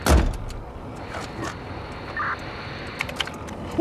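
A single loud, sharp bang with a heavy low thump about a third of a second in, followed by a few faint clicks.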